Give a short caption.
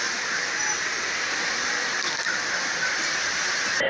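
Steady hissing street ambience on a walking camera's microphone.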